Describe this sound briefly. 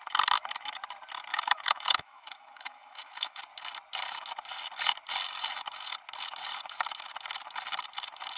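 Rapid short strokes of a two-handled shaving blade cutting a round wooden chair stretcher, a dry scraping rasp on each pull.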